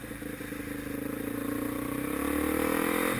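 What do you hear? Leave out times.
Suzuki DR-Z400's single-cylinder four-stroke engine running under load, revving up and easing off again and again.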